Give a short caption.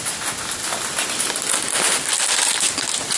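Paper rustling and crinkling irregularly as documents are handled and leafed through.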